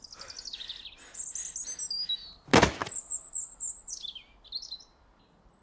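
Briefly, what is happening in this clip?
Songbirds singing in short, high, thin phrases and chirps with pauses between them.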